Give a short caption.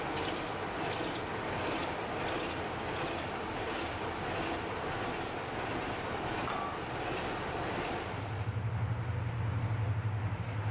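Class 55 Deltic diesel locomotive running as it moves slowly along the line, with a regular run of wheel clicks over the rail joints.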